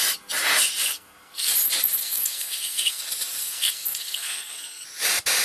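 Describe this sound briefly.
Compressed-air blow gun on a shop air line regulated down to about 2 bar, hissing as it blows out the passages of a plastic lawn-tractor carburetor part.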